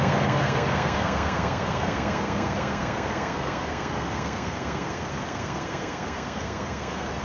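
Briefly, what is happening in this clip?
Road traffic noise at a railroad grade crossing.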